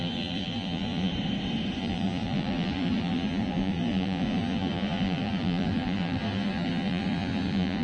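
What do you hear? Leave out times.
Jet engines of a Boeing 777-300ER (GE90-115B) running steadily, with a high whine over a low rumble that shifts pitch slightly a few times.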